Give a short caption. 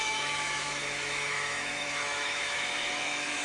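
Electric planer in a sliding jig, running and cutting wood while it is pushed across a board. The motor whine holds steady, and the pitch and load shift several times as the cut changes.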